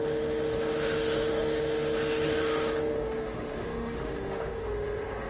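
Antifreeze pouring and splashing from a faucet into a plastic bucket over the steady hum of a boat freshwater system's electric pressure pump, as the system is filled with non-toxic antifreeze to winterize it. About two and a half seconds in, the splashing dies away as the tap is closed, leaving the pump humming on.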